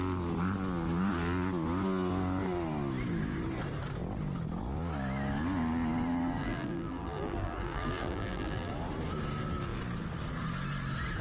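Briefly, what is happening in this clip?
Dirt bikes racing close by, their engines revving up and down over and over.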